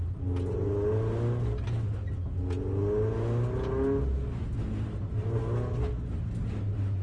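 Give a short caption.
Toyota 86 (ZN6) 2.0-litre FA20 flat-four engine heard from inside the cabin.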